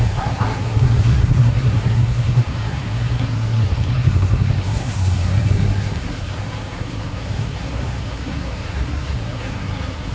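City street traffic: a low rumble of passing cars and buses that swells and fades over several seconds, with a brief high hiss about five seconds in.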